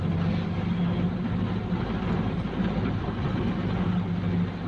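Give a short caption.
Jeepney engine running while it drives, its pitch shifting a few times as it slows and picks up speed, over road and cabin noise.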